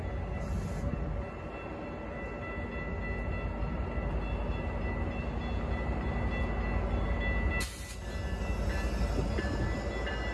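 Metra diesel locomotive and bilevel commuter cars at a station platform: a steady deep engine rumble with a constant high-pitched whine, briefly dipping about eight seconds in and growing louder near the end.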